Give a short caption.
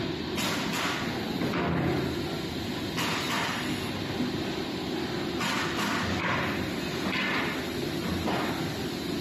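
Pneumatic nail guns driving nails into wooden pallet boards. The shots come singly and in quick runs of several, over a steady background hum.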